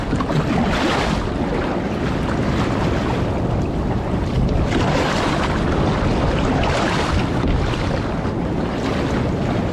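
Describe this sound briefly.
Wind buffeting the microphone over rushing water and breaking surf around a kayak being paddled through waves, with repeated splashes from the paddle strokes.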